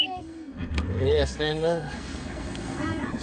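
Bass boat's ignition warning horn giving one steady beep of about half a second as the key is turned, then the outboard motor starting about half a second in and running.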